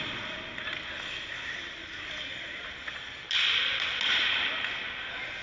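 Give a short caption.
Hockey pucks and sticks striking.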